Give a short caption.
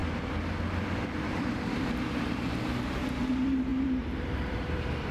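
City street traffic with trolleybuses and cars passing: a steady hum with thin held tones and pitches that rise and fall as the vehicles speed up and slow down.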